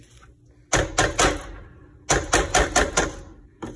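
A wire potato masher knocking against a metal cooking pot as potatoes are mashed: two quick runs of sharp knocks, one about a second in and a longer one about two seconds in.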